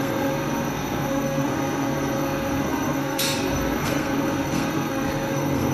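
Plastic compound extruder running steadily: an even machine hum with several steady tones over a low rumble. A brief high hiss about three seconds in.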